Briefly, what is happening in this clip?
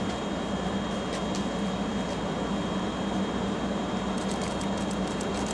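Steady mechanical hum from a train standing idle at a station.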